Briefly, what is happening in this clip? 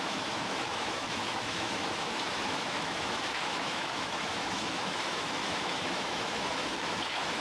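A steady rushing noise like running water.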